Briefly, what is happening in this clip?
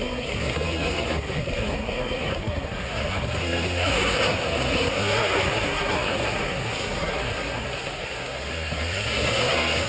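The 2010 Ford F-150's V8 engine revs up and down in several surges as the truck slides on ice, heard from a camera mounted low on the truck's side. A steady rush of wind and driving noise lies under it throughout.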